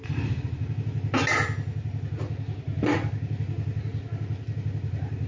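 A steady low hum, slightly pulsing, starts abruptly just after the beginning. Two sharp knocks or clicks stand out over it, about a second in and again about two and a half seconds in.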